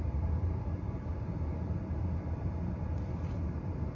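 Steady low rumble of a car heard from inside its cabin, with the engine running.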